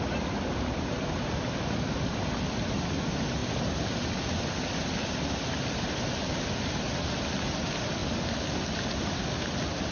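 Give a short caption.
Muddy floodwater from an overflowing dam rushing past in a strong current: a steady, unbroken rush of water.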